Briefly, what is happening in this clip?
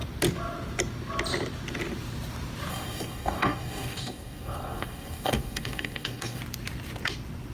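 Irregular sharp metallic clicks and taps from a small wrench working the bolts on a scabbard's mounting brackets as they are loosened, some coming in quick clusters.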